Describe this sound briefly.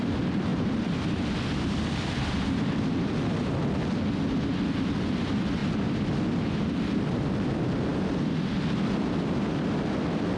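Heavy wind rushing over the microphone mixed with a Kawasaki Z900's inline-four engine pulling steadily at about 200 km/h on the highway.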